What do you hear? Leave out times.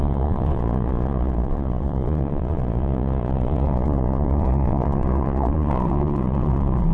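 Whitewater rapid: river water rushing and crashing over and around a packraft, a dense steady low rush.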